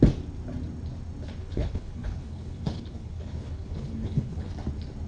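Kittens moving about on a hard floor: a few scattered thumps and knocks, the loudest just after the start, over a steady low hum.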